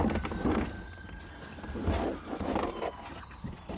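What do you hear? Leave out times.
Late-2000s Chevrolet Impala's plastic center console being handled and set back in place over the shifter.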